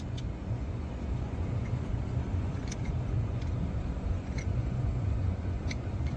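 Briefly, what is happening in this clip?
A steady low engine rumble in the background, with light metallic clinks of steel tools as an injector puller is fitted over a diesel injector.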